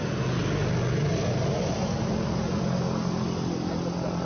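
Steady low engine drone of a motor vehicle running, with a hiss over it.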